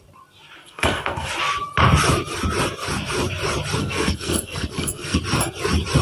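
Rolling pin rolling a thin sheet of dough on a floured rolling board in quick back-and-forth strokes, starting about half a second in.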